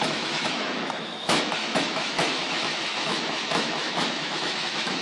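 School marching drum band: snare drums beating a steady march with a heavy bass drum stroke about twice a second.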